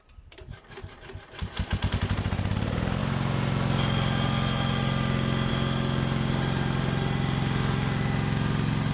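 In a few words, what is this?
tractor engine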